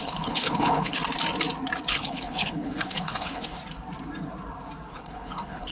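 Close-up chewing of a person eating a burger, with scattered small clicks and crackles that grow fainter toward the end.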